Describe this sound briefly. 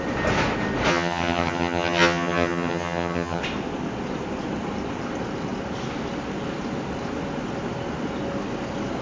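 Portable butane cassette stove's gas burner running with a steady hiss.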